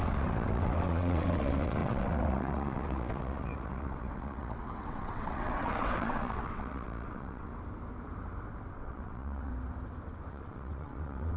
Traffic on Las Torres avenue during COVID-19 in phase 2 in León, Guanajuato. Mexico. Outside the Suzuki car agency.
This is a busy avenue. Although there are several vehicles passing in this quarantine, the difference in vehicle flow is very noticeable.
(I stopped to record this while I was going to buy my mouth covers.)
I made this recording on April 14th, 2020, at 5:42 p.m.
I used a Tascam DR-05X with its built-in microphones and a Tascam WS-11 windshield.
Original Recording:
Type: Stereo
Esta es una avenida con mucho tráfico. Aunque sí hay varios vehículos pasando en esta cuarentena, sí se nota mucho la diferencia de flujo vehicular.
(Me detuve a grabar esto mientras iba a comprar mis cubrebocas.)
Esta grabación la hice el 14 de abril 2020 a las 17:42 horas.
Guanajuato, México, April 2020